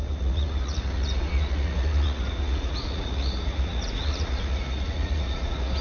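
Rural outdoor ambience fading in: small birds chirping in short scattered calls over a steady low rumble.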